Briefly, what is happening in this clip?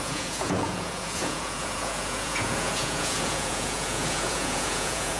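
Press-shop machinery noise: mechanical punch presses fed by robot arms.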